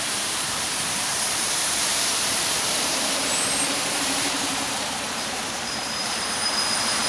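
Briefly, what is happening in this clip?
Traffic on a rain-soaked road: a steady hiss of tyres on wet asphalt from passing cars and buses, with a Scania OmniLink city bus pulling in to the stop.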